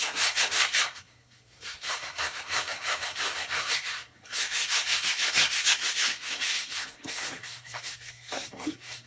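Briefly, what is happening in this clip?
Sponge scrubbing a wet, soaped bathroom surface.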